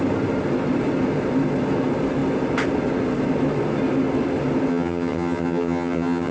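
A kitchen fan running with a steady hum and a low drone. One sharp click about two and a half seconds in.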